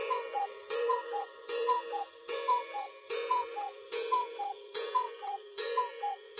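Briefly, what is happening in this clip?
Engstler 732 one-day mechanical Black Forest cuckoo clock calling.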